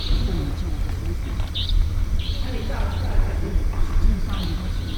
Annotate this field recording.
Square outside the station, Station Message Broadcast, Traffic sound, gecko, Dog barking, People walking in the square, birds sound